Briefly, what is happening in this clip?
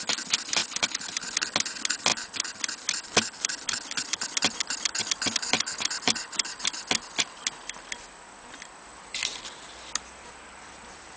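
Willcox & Gibbs hand-crank chain-stitch sewing machine stitching through fabric.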